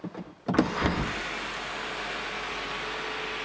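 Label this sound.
sunroof motor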